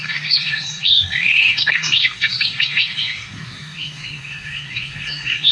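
Songbirds chirping and calling: many short, quick chirps, with a rapid trill of repeated notes in the middle, over a faint steady low hum.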